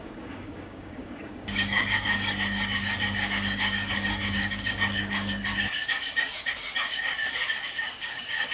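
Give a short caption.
Small whisk beating a chicken-stock gravy in a pan.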